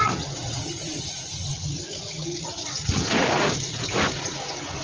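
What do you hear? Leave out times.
Hot oil sizzling as balls of bofrot dough are dropped into it for deep-frying.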